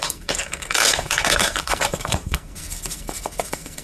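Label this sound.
plastic pouch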